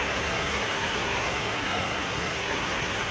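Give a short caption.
Boeing 737-800's CFM56-7B turbofan engines running at low power as the airliner taxis past: a steady jet rush with a faint high whine, fading gradually.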